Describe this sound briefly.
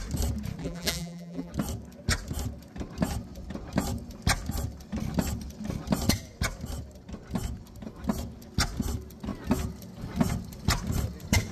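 Vintage vertical single-cylinder stationary engine running.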